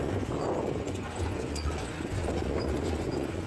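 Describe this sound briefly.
Mahindra CJ 550 jeep driving over a rough dirt track, heard from inside the open cab.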